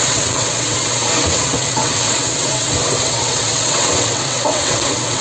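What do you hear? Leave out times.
Beans sizzling as they fry in a pot with onion and tomato and pepper paste, stirred with a spoon that knocks and scrapes against the pot now and then.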